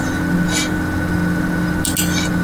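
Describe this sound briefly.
Computer mouse clicking: about a dozen sharp clicks at uneven intervals, several in quick press-and-release pairs, over a steady faint hum.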